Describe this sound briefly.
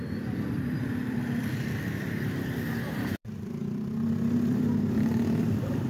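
Road vehicle engine running steadily.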